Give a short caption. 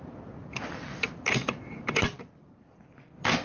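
Cocking action and magazine of an RTI Priest .25 PCP air rifle being worked by hand: an irregular series of sharp metallic clicks and clacks, several of them loud, with soft rustling between. The slugs are not feeding properly because the cocking stroke is not pulled back far enough.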